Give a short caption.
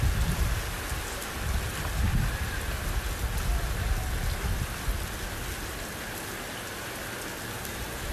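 Steady rain falling on the ground and surrounding surfaces, an even hiss of drops.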